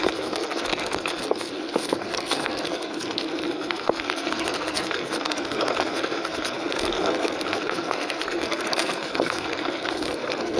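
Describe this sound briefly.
Mountain bike rolling down a dry, gravelly streambed: a steady crunch and rattle of tyres and frame over the rough ground, with sharp knocks from bumps.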